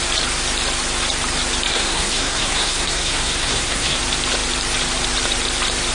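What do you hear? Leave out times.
Young male African lion lapping water.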